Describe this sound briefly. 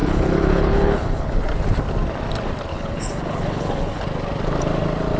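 KTM Duke 200's single-cylinder engine running at low speed on a rough dirt track, under a low rumble of wind and road noise.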